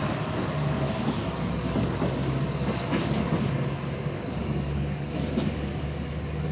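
Diesel railcar running with a steady engine hum, with a few clicks of wheels over rail joints.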